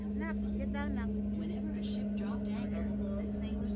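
Tour boat's engine running with a steady low drone, children's voices calling over it in the first second or so.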